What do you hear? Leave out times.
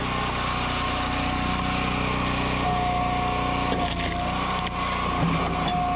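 Engine-driven hydraulic log splitter running steadily, with a higher whine that comes and goes several times as logs are pushed through the wedge, and a few sharp cracks of wood splitting.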